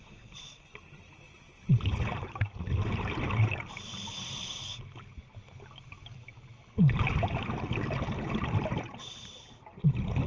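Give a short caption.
Scuba diver breathing through a regulator underwater. Three rushes of exhaled bubbles gurgle past, each starting with a sharp burst, with short hissing inhalations between them.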